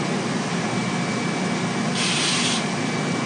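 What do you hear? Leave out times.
Willemin-Macodel W408B 5-axis mill cutting stainless steel under flood coolant: a steady spray and splash of coolant, with a faint high whine that comes and goes.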